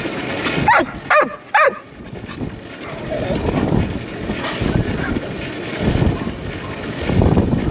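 A dog barks three times in quick succession, each bark dropping in pitch at the end, over steady wind noise on the microphone.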